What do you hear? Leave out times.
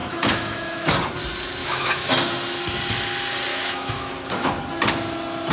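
Plastic plate thermoforming machine with robot stacker running: frequent sharp clacks and knocks from the press and stacker, over a hum that comes and goes and a steady hiss.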